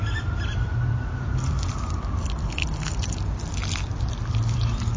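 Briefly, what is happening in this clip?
Water poured from a plastic bottle onto loose potting soil, with scattered small splashes and crackles over a steady low rumble.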